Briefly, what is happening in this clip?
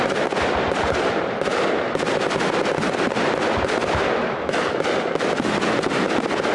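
Aerial fireworks shells bursting in a dense, unbroken barrage: many overlapping bangs with continuous crackling between them.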